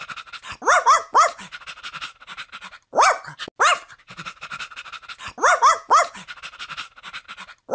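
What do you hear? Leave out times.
A dog barking: about ten short barks, some in quick runs of three.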